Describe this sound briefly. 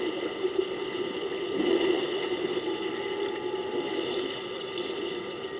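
Water sloshing and splashing as elephants wade and bathe in a waterhole, over a steady hum.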